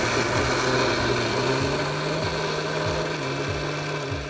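Indian electric mixer grinder (mixie) running at full speed, dry-grinding roasted toor dal with dried red chillies, garlic, tamarind and salt in its steel jar: a steady motor hum under a loud grinding whir. It tapers off near the end as it is switched off.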